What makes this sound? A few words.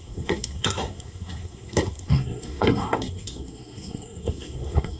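cooking pot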